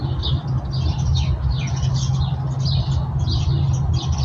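Songbirds singing: a busy run of short, high chirps, many of them falling in pitch, several a second.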